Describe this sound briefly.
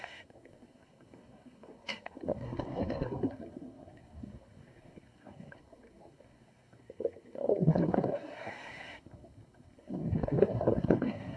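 Scuba diver breathing through a regulator underwater.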